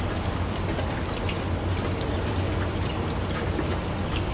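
Steady background hiss with a low hum and a few faint scattered ticks, like light patter; no distinct event stands out.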